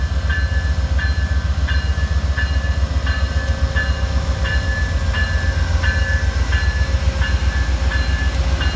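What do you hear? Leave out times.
VIA Rail P42DC locomotive's 16-cylinder diesel engine pulling a passenger train away from a station.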